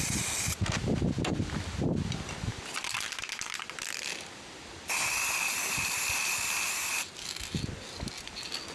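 Aerosol spray paint can spraying in steady hissing bursts: one ending about half a second in, a longer one of about two seconds midway, and a third starting near the end. Between the first two bursts come a low rumble of wind on the microphone and a quick run of rattling clicks.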